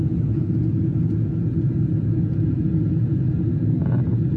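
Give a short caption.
Steady cabin noise of a jet airliner in flight, heard inside the cabin: the even, low rush of the engines and the air streaming past the fuselage.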